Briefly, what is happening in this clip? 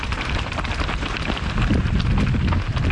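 Steel hardtail mountain bike riding down a rocky, leaf-covered trail: tyres crunching over stones and dry leaves and the bike rattling with many small rapid knocks, under a steady low rumble of wind on the microphone.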